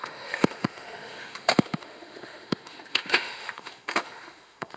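Skateboard rolling on smooth concrete, its wheels making a steady rolling hiss broken by about nine sharp clacks and knocks from the board.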